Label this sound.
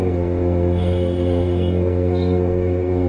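motorcycle engine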